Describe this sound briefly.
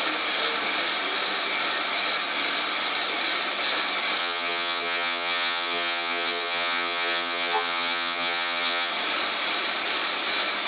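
Small electric drum coffee roaster running just after being charged with green coffee beans, the beans tumbling in the rotating drum: a steady rushing noise of drum, beans and fan.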